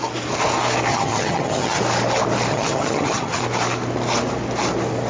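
Plastic measuring cups being wiped dry with a towel: cloth rubbing and rustling with small clicks and knocks, over a steady low hum.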